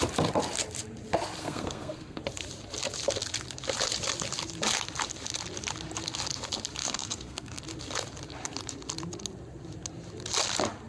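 Foil trading-card pack wrappers crinkling and crackling as they are handled and pressed against a table, with a louder crackle near the end.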